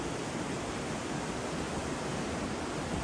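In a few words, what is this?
ocean waves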